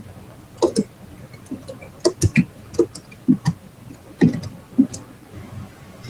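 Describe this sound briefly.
Computer keyboard typing.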